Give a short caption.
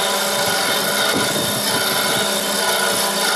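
Wood lathe running while a hand-held turning tool cuts a spinning multi-coloured glued-up wood blank: a steady scraping hiss of the cut over the lathe's motor hum, with a few brief clicks along the way.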